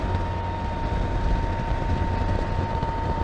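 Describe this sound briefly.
2021 Can-Am Spyder F3T riding at highway speed, about 49–51 mph at 3,500 rpm, with engine, wind and road noise and a steady high hum over it. This is the hum that comes on around 49–50 mph, which the owner suspects comes from the drive belt pulleys.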